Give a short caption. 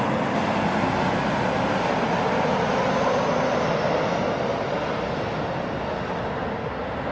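Boeing 737 jet airliner passing low on final approach with its landing gear down.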